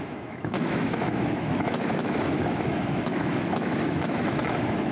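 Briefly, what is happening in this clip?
Fireworks display: a dense, unbroken barrage of shell bursts and crackling.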